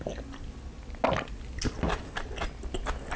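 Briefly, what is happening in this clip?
Close-miked chewing of mouthfuls of rice and curry eaten by hand: wet smacking with many quick, sharp mouth clicks.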